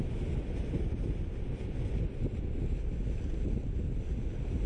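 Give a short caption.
Wind buffeting the microphone: a loud, steady, low rumble with no break.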